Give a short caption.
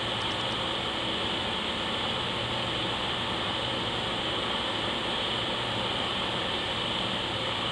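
Harrison lathe running steadily while a tap in the tailstock chuck is fed into a part in the spinning chuck.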